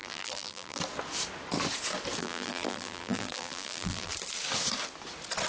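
Cardboard box flaps pulled open by hand and the packing inside rustled and crinkled, in a run of irregular scrapes and crackles.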